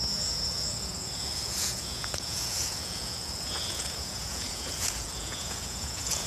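Insects trilling in a steady, continuous high tone, with a few faint footstep scuffs and one sharp click about two seconds in.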